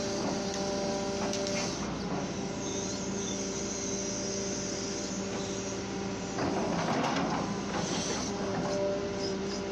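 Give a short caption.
Mini excavator running steadily while it digs, the bucket scraping through soil and roots.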